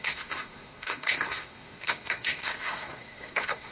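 Stampin' Up Itty Bitty Accents flower punch, a small handheld paper punch, snapping through designer series paper. It makes a string of sharp clicks, often in pairs, about one punch a second.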